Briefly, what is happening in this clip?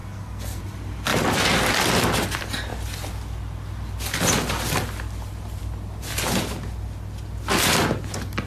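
Kittens pouncing and scrabbling on the nylon fabric of a photo softbox.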